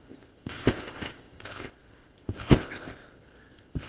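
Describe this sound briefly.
Trampoline bouncing.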